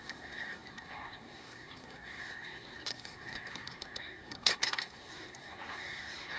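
A flock of Chilean flamingos calling continuously with goose-like honking chatter during their courtship group display. A few sharp clicks cut through, the loudest about four and a half seconds in.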